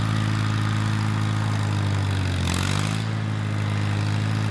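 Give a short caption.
Farm tractor engine running steadily as the tractor works its front loader moving snow.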